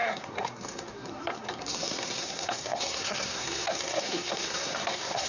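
Cast-iron lever-handle well hand pump being worked by hand, primed and drawing water from a shallow well: from about one and a half seconds in, water gushes steadily from the spout, with sharp knocks from the pump about twice a second as the handle is stroked.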